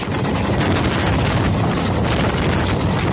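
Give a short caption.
Wind buffeting the microphone at an open carriage window over the steady rumble of a moving train.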